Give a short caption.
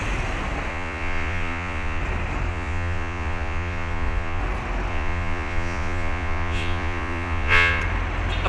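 Street traffic noise with a steady low rumble.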